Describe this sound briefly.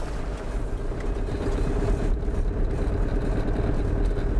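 Camper van's engine and road noise heard from inside the cab while driving slowly, a steady low hum with occasional sharp clicks and rattles.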